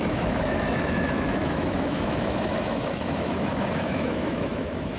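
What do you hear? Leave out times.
Freight train of tank cars and boxcars rolling past on a curve: a steady rumble and clatter of wheels on rail. Several short, high-pitched wheel squeals come and go over it.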